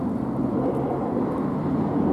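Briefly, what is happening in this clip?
ChME3 diesel-electric shunting locomotive running under power as it approaches with a freight train.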